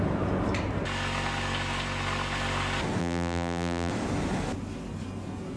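A small power tool whirs for about two seconds, set among irregular scraping and rubbing sounds of hand work on a 3D-printed piece; the scraping grows quieter near the end.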